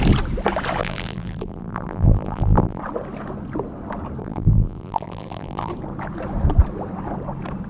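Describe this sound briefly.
Kayak being paddled: water splashing from the paddle strokes, with irregular dull knocks now and then.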